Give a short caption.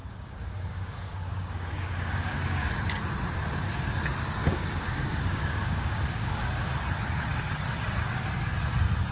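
Ram 1500 EcoDiesel's 3.0-litre V6 turbodiesel idling, a steady low rumble.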